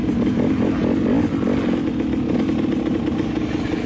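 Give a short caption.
KTM 300 XC two-stroke dirt-bike engine running as the bike is ridden.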